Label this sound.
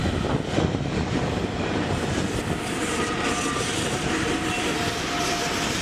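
freight train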